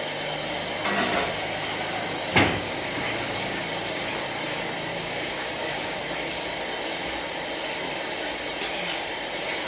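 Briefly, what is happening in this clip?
A steady rushing background noise.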